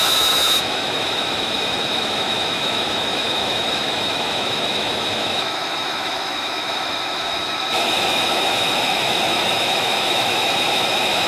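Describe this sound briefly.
Flight-line machinery noise: a steady high whine over a rushing hiss, jumping abruptly in loudness and tone several times.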